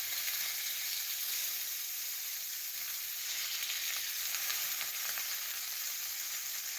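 Salmon steaks searing in hot oil in a frying pan, a steady sizzle while the fish is browned on all sides.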